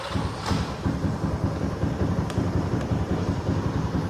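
Yamaha Exciter four-speed's single-cylinder engine starting and settling into a steady idle with a rapid, even pulse.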